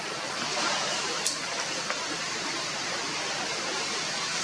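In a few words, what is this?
ambient noise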